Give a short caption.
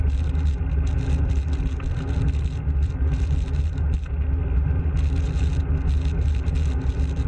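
Steady low rumble of wind and road vibration on a bicycle-mounted GoPro Hero camera as the bike rides along a road, with motor traffic passing close alongside.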